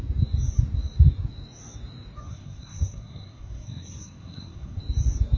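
Outdoor ambience of chirping wildlife: short high chirps repeating steadily, one kind several times a second and a higher one about once a second. An irregular low rumble runs underneath.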